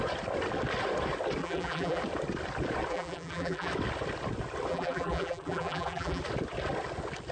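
Wind buffeting the microphone over choppy sea, with waves splashing against the hull of a small wooden outrigger boat.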